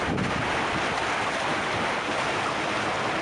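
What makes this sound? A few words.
waves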